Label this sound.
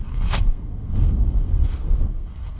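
footsteps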